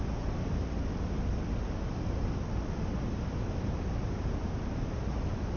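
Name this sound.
stream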